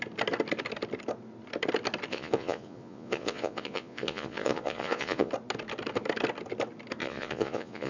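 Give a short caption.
Fast typing on a computer keyboard: quick runs of key clicks broken by short pauses.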